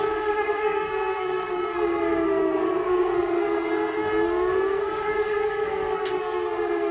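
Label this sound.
siren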